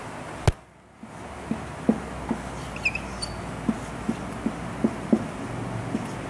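Marker writing on a whiteboard: a run of short, quiet strokes, about two a second, after one sharp click about half a second in.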